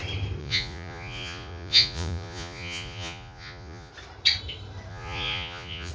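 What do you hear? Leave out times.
Blue Indian ringneck parakeet giving short chirps and chatter.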